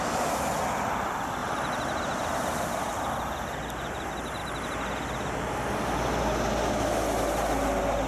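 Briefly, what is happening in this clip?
Expressway traffic passing: several vehicles one after another, each swelling and fading with tyre and engine noise.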